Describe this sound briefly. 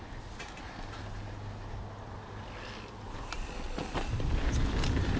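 Downhill mountain bike riding a rough dirt and rock trail: tyres rolling over dirt with knocks and rattles from the bike as it hits roots and rocks.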